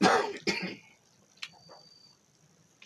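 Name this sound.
cough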